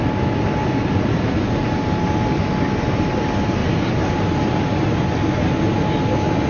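Boeing 787 Dreamliner cabin noise at takeoff power, heard at a window seat: a loud, steady rumble of engines and rushing air with a thin steady whine over it, as the plane lifts off and climbs.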